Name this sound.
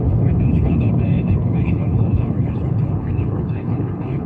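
road noise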